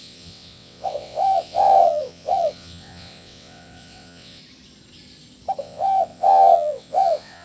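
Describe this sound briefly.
Spotted dove cooing.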